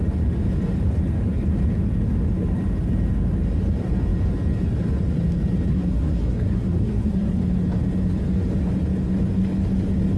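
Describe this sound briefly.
Airliner's engines at takeoff power with the rumble of the roll down the runway, heard from inside the cabin: a loud, steady roar.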